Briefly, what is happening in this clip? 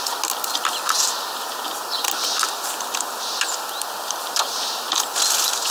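Grey-headed woodpecker pecking at a suet ball in a wire spiral feeder.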